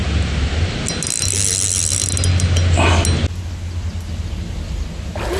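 Fishing reel being worked, a mechanical ratcheting clatter, loudest from about one to nearly three and a half seconds in.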